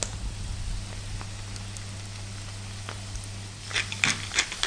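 Hot duck fat sizzling and crackling in a metal roasting tray of smashed potatoes fresh from the oven, over a steady low hum, with a cluster of sharper crackles near the end.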